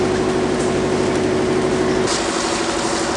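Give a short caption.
Ambient sound on a moored river boat: a steady machine hum with even tones.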